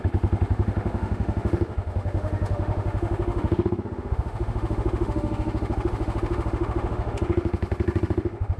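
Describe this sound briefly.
A motorcycle engine idling, its exhaust beating in a quick, even rhythm.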